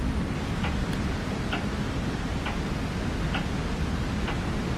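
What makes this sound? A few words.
ticking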